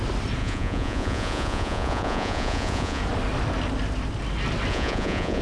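Strong wind buffeting the microphone on a sailboat under sail, a steady loud rumble, with water rushing along the hull beneath it.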